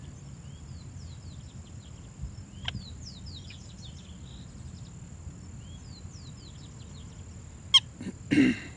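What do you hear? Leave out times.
Small birds chirping repeatedly over a low steady outdoor rumble.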